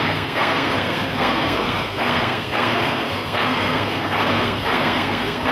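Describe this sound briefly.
An ensemble of large frame drums struck together in a steady rhythm.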